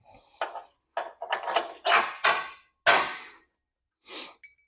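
A run of irregular metal clanks and knocks from fitting bolts into a Mack Cruise-Liner's truck frame rail, the loudest a sharp clank about three seconds in that rings briefly.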